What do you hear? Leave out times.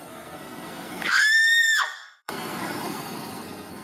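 Road traffic passing close by.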